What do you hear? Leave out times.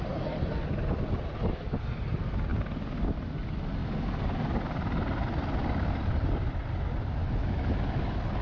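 Steady low rumble and wind noise on the open deck of a ferry under way.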